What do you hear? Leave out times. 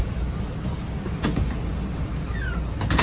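Toyota Coaster minibus running: a steady low engine and road rumble with scattered knocks and rattles.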